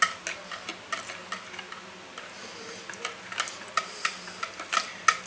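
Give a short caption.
Small wire whisk clicking against the sides of a plastic mixing bowl as it stirs a soft cream-cheese filling.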